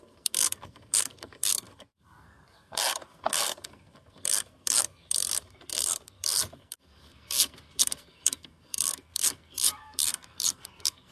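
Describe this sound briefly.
Hand ratchet with a T30 Torx bit clicking in quick runs as bolts are loosened, with short breaks between runs.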